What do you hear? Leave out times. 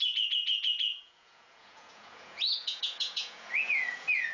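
Red-billed leiothrix (Pekin robin, the 'Chinese nightingale' cage bird) singing.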